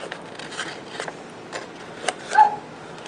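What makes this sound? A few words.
dog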